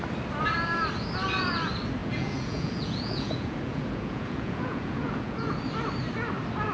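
Crows cawing: two drawn-out caws about half a second in, a couple more around the middle, then a quick run of short caws near the end.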